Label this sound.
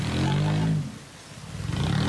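engine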